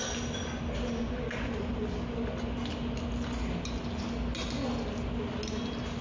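Metal chopsticks clicking and clinking against a ceramic noodle bowl while stirring and lifting jjajangmyeon, a few separate clicks with the loudest a little past halfway, over a steady low room hum.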